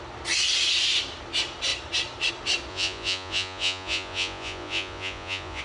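Hard breathing from a man straining through chin-ups: one long forceful exhale about half a second in, then a steady run of short, quick puffs, about four a second, gradually fading.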